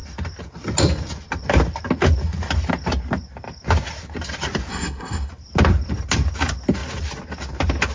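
A car's plastic interior pillar trim panel is pulled off by hand, giving a series of sharp clicks, knocks and plastic rattles as it flexes and its clips let go. The loudest snap comes about five and a half seconds in.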